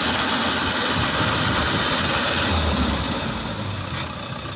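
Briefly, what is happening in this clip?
Diesel engines of a pick-and-carry crane and a road roller running steadily, with the crane pulling the roller on a cable.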